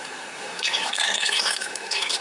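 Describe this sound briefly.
Irregular metal clinks and rattles of titanium exhaust pipe sections being handled and fitted into place under a car, in several short bursts, over a faint steady hum.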